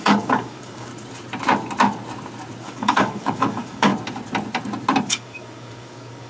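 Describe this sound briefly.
Screwdriver backing screws out of a sheet-steel equipment chassis.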